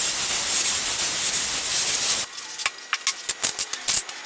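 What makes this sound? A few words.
spray gun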